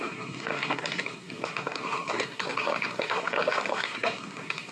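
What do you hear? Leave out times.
Hands squeezing and kneading soaked, lathered Asepso orange bar soap in foamy water: a dense run of wet squelches and crackling bubble pops.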